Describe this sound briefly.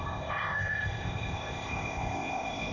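Siemens S70 streetcar passing at street level: the rumble of its wheels on the rails and the whine of its electric drive swell as it draws near and fade as it moves away.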